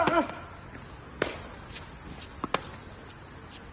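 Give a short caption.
Insects chirring steadily in a high, even band.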